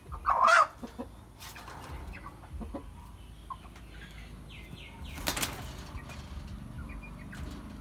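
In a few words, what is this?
rooster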